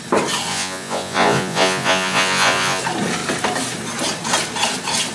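Béchamel sauce with sliced mushrooms being stirred in a stainless steel saucepan: a utensil scraping round the pan, with several sharp knocks against its side at uneven intervals.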